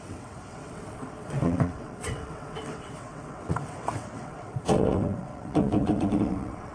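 Wooden cabin door and locker doors on a small yacht being handled: a series of knocks and clunks, the loudest about four and a half seconds in, followed by a short rattle.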